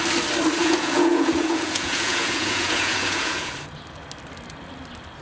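Water pouring or rushing in a steady stream, which stops about three and a half seconds in.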